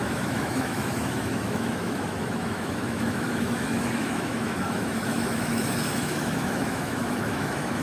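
Steady city street traffic: vehicle engines running with a low hum over a noisy wash.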